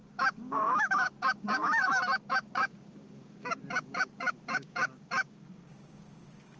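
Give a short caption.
Canada goose calling on hand-held goose calls: loud, rapid clucks and honks in three runs with short pauses between them, working a single incoming goose toward the decoys.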